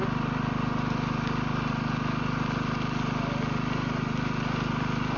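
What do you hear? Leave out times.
A small engine running steadily: an unchanging low drone.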